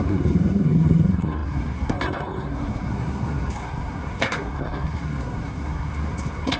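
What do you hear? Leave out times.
Steady low rumble of road traffic.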